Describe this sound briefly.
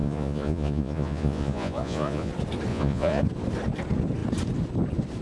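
Steady rumble of a boat under way, with wind buffeting the camcorder microphone.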